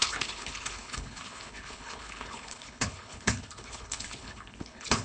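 Hot vegetable stock being poured slowly from a stainless steel pot through a metal colander into a saucepan, a faint steady trickle. Three sharp clicks come a little past halfway and near the end, likely metal knocking against metal.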